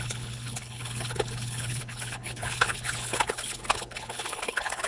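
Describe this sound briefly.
Waffle batter being mixed in a bowl: a busy run of wet, squishing stirring strokes with small clicks, over a steady low hum.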